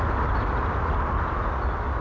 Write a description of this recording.
flugzeugüberflug im wald hinter flugfeld, nachmittags, soundmap nrw: social ambiences/ listen to the people - in & outdoor nearfield recordings